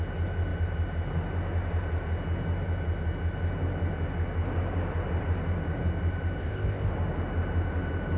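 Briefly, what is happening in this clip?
A pair of NYSW diesel locomotives idling: a steady low drone with a fine, rapid throb and a faint steady high whine.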